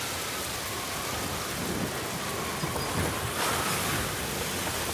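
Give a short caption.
Hurricane wind with heavy rain.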